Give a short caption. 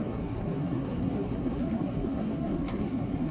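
Mitsubishi Fuso Aero Midi MK bus's 6M61 six-cylinder diesel engine idling steadily while the bus stands still, heard from inside the cabin.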